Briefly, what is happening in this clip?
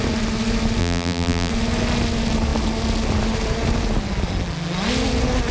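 A quadcopter drone's motors and propellers, heard from the drone's own onboard camera: a steady hum over a rushing noise, shifting in pitch several times as the drone manoeuvres and descends toward the ground.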